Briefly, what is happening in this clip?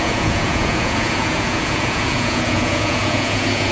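Loud, steady blower noise in a tugboat's engine room, over a low machinery hum.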